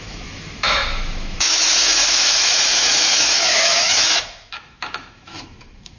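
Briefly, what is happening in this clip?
Workshop hand-work sounds on a wooden cleaver handle and clamped blade: wood pieces handled and rubbed, and the clamp worked with ratcheting clicks. Two long stretches of steady hissing noise break in.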